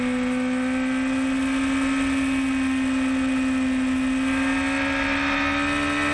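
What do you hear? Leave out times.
Suzuki GSX-R sportbike's inline-four engine with an aftermarket Werx exhaust, running hard at near-steady revs on track, its throttle restricted to three-quarters opening.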